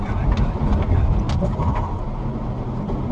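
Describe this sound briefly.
Car interior driving noise, a heavy low rumble of tyres on the road and the engine, heard inside the cabin.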